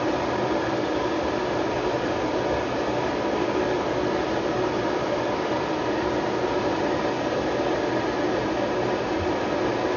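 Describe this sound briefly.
Hair dryer running steadily while drying a puppy's fur: an even rush of air with a steady motor whine.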